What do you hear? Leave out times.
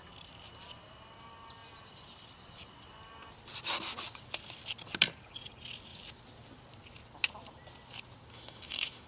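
Small kitchen knife peeling and trimming an onion by hand: scattered crisp scrapes and crackles of onion skin being cut and pulled away.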